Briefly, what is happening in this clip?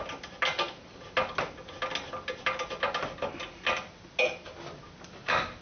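Metal TV-mount bracket parts and screws clicking and clinking as a bracket is fitted and screwed onto the back of a television: irregular small clicks throughout.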